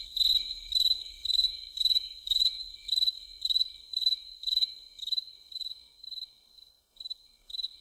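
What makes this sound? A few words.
cricket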